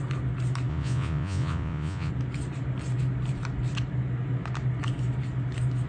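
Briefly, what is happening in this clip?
Screwdriver turning the cord-clamp screws of a plastic electrical plug.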